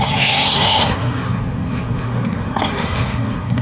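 Soft scraping of a small spatula against a mixing bowl as cake batter is scraped out into a pan, loudest for about a second near the start, with one light click near three seconds in.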